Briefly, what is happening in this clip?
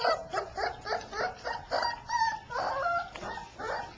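Weaning-age puppies whimpering and yipping.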